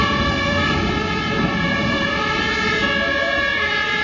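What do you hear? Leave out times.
German fire brigade two-tone sirens (Martinshorn) sounding continuously on vehicles responding with lights, over the low rumble of a tram passing close by.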